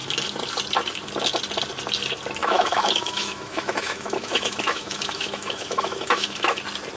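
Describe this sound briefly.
A French bulldog eating and licking from its food bowl: irregular wet smacking, slurping and tongue clicks.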